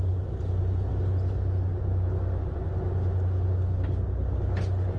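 Charter fishing boat's engine running steadily, a constant low drone with water and wind noise over it. A short sharp knock near the end.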